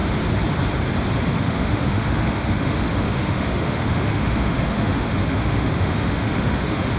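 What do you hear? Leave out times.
Waterfall in spate, brown floodwater pouring over a rocky fall into a churning pool: a steady, unbroken rush of water.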